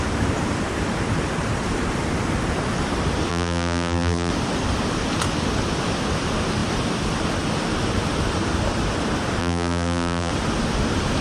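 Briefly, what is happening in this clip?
Steady rushing of a small creek running over rocks.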